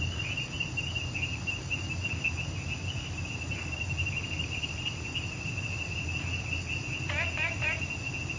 Frogs chirping, Insects sounds, Wetland
Zoom H2n MS+ XY
Puli Township, 桃米巷11-3號, 10 August 2015